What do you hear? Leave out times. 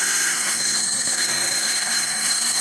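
Metal lathe running while a 31/64-inch twist drill cuts through a soft brass workpiece, opening up the pilot hole: a steady machine and cutting noise with a high steady tone.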